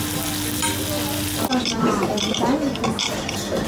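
Steak sizzling on a hot iron serving plate, a steady hiss that cuts off suddenly after about a second and a half. Then knife and fork click against the plate as the meat is cut.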